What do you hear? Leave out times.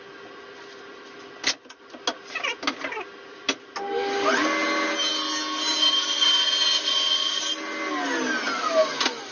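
A few knocks and clicks as a board is set against a table saw's fence.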